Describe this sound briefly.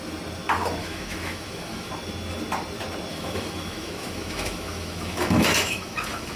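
Scattered light knocks and clinks of a paintbrush and a plastic paint pot against a steel door frame while it is being painted.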